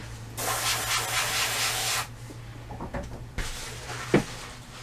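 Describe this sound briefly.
A brush scrubbing fresh paint on a plastic scale aircraft model to chip it back through a hairspray layer, with knocks from the model being handled.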